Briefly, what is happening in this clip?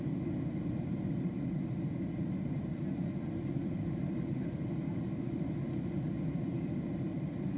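Steady drone of a Boeing 737 airliner's engines and airflow, heard inside the passenger cabin during descent.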